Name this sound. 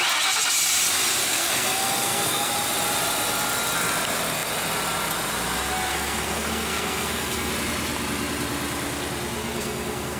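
car engine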